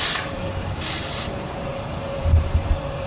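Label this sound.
air chuck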